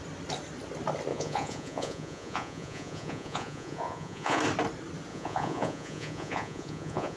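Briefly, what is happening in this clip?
Scattered light clicks and knocks as diced vegetables are tipped from a bowl into a pot of simmering soup.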